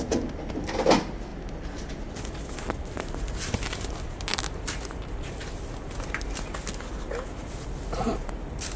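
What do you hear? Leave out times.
Kitten claws scratching and catching on fabric trousers as the kittens climb a person's legs, heard as soft rustles with scattered light clicks and knocks.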